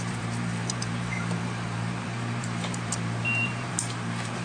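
Steady low hum, with a few faint clicks from the small mounting puck and its screws being handled, and a faint, brief high beep about three and a half seconds in and again near the end.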